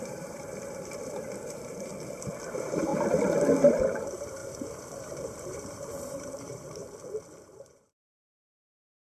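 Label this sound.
underwater noise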